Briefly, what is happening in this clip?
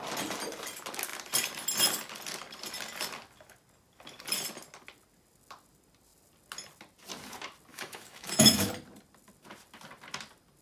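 Handling noise from a large cardboard box being opened and unpacked: irregular thumps, knocks and scrapes of cardboard.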